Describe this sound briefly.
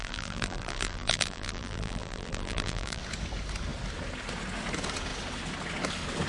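A vehicle driving over a rough, unpaved off-road track: a steady engine and road rumble with scattered knocks and rattles from stones and bumps.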